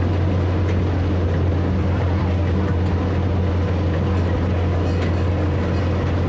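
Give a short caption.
Miniature train's engine running steadily under way.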